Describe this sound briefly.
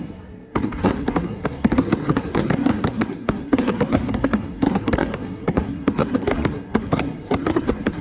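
Aerial fireworks bursting in rapid succession: a dense run of bangs and crackles.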